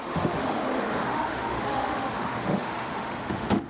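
A hatchback tailgate, the Kia Rio's boot lid, shut once with a single sharp thud near the end, over a steady background rumble.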